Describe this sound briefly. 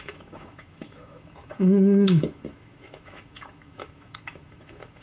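A person chewing strawberries with the mouth closed: soft, scattered wet clicks and smacks.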